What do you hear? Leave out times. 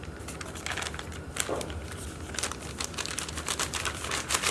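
Plastic bag of glutinous rice flour crinkling as it is shaken and squeezed empty over a mixing bowl.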